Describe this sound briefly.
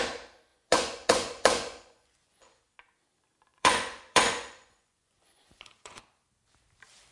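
A hand panel saw crosscutting a wooden board.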